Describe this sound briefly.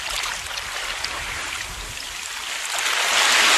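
Soft rushing of water.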